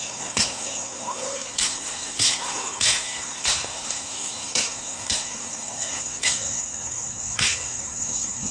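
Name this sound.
hoe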